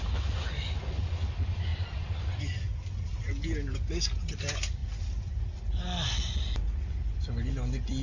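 Steady low rumble of a moving passenger train, heard from inside a sleeper coach, with a man's voice talking over it from about three seconds in.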